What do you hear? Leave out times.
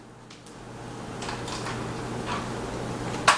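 Bowls and kitchenware being handled at a stovetop, giving a handful of sharp clinks and knocks.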